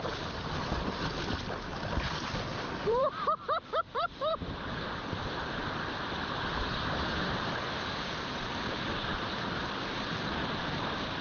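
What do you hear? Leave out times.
Steady rushing of Colorado River whitewater around a kayak running a rapid.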